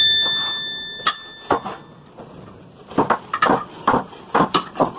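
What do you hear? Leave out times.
Kitchen knives chopping bell pepper, garlic and mushrooms on cutting boards.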